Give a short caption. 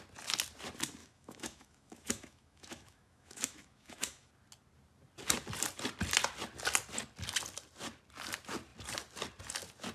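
Fluffy blue slime crackling and popping as hands press, squeeze and pull it apart.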